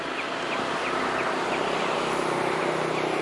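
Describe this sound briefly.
Outdoor ambience.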